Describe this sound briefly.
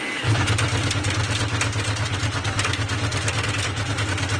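Ducati Desmosedici MotoGP V4 engine started on a rear-wheel roller starter: a long steady low drone from the starter rig spinning the rear tyre.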